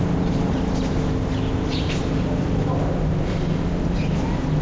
BG SaSc Multiple Cars Passing Cobble Stone Car Passes Birds
Multiple Cars Passing Cobble Stone Street Car Passes Birds
Birds, Car, Cars, City, Multiple, Passing, Stone, Street